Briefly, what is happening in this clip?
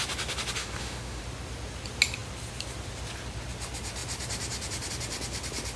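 Colored pencils scribbling rapidly back and forth on toothy mixed-media sketchbook paper: a faint, steady, dry scratching.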